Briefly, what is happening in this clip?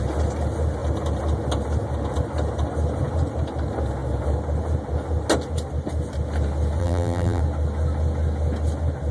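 1972 Oldsmobile 442's V8 engine and exhaust running as the car is driven, a steady low pulsing throb heard from inside the cabin.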